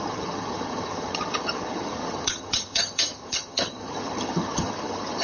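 Six quick, sharp taps of a small hammer on a steel pin punch, about four a second, driving the trigger pin out of an AR-15 lower receiver. Light clicks of small parts come before the taps and near the end.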